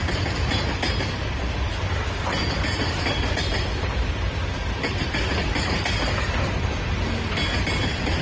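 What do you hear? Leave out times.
A freight train's tank cars and covered hopper cars rolling past with a steady rumble.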